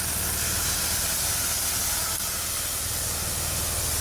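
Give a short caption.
An engine running steadily, a low even hum under a constant hiss. The sound shifts abruptly a few times.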